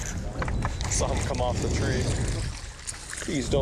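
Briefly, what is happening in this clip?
Wind buffeting the camera microphone, giving a heavy low rumble.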